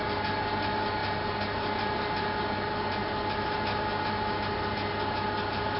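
Steady drone of heavy machinery running without change, with a constant low hum and several steady tones over it.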